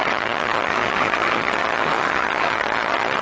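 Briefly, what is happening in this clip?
An audience applauding in a hall.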